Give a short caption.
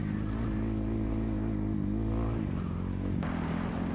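Kawasaki KX250F motocross bike's single-cylinder four-stroke engine revving hard and falling off again and again as it is ridden, easing off briefly several times before pulling again.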